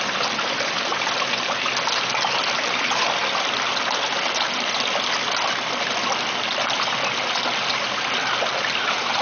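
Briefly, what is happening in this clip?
Water trickling steadily along a small concrete garden canal.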